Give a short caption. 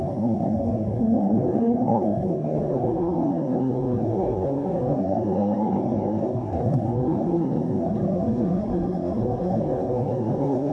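A 2018 Camaro SS 1LE's 6.2-litre V8 at full throttle, heard from inside the cabin on a race lap.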